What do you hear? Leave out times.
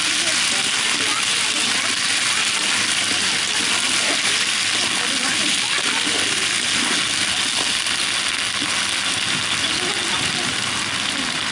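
Food frying in hot oil in a pan.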